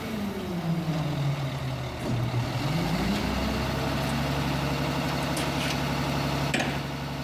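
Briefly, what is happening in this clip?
Refuse truck's Caterpillar C10 turbo diesel idling steadily.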